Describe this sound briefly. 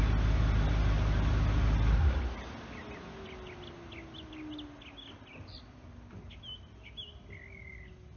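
Jeep Grand Cherokee SRT8's V8 idling loudly.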